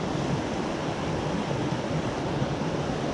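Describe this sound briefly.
Mountain creek running over rocks and small cascades: a steady, loud rush of water.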